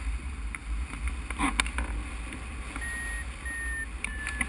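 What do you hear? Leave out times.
Wind rushing over the microphone of a camera mounted on a hang glider in flight.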